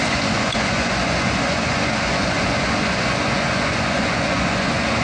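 Steady background room noise, an even hiss with low hum, with one faint click about three quarters of a second in.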